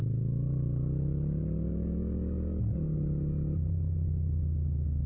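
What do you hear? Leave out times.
Yamaha MT-07's 689 cc parallel-twin engine under way through town, heard close up without wind noise. Its pitch steps up and down with the throttle.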